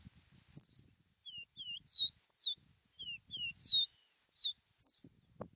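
Copper seedeater (caboclinho) singing: a phrase of clear, sharply down-slurred whistles, about six loud notes with softer, lower ones between them. A faint low rumble runs underneath.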